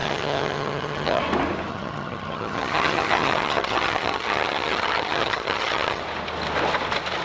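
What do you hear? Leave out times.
An excavator is tearing apart a wood-frame house.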